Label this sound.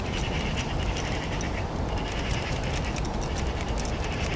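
animal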